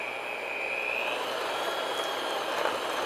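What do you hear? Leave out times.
Electric hand mixer running at speed, its beaters whipping eggs and sugar in a stainless steel bowl until the mix turns pale and begins to thicken.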